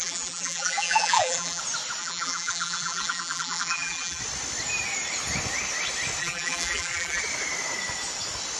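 Songbirds calling over a constant high insect-like hiss. A burst of gliding calls about a second in is the loudest moment. A rapid, even trill follows for a couple of seconds, then a second trill slides down in pitch.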